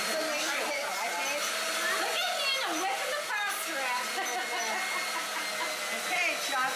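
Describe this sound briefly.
Stand mixer motor running steadily with a whine, driving a pasta cutter attachment while sheets of fresh dough are fed through and cut into noodles.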